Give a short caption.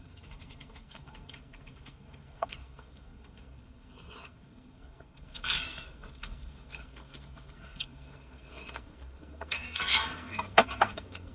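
A spoon and fork scraping and clinking against a dinner plate, with chewing between the strokes. Scattered sharp clinks.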